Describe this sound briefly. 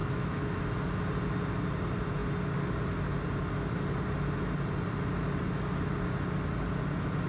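Steady in-flight cabin noise of an Airbus A220: the Pratt & Whitney geared turbofan engines and rushing air heard from a window seat over the wing.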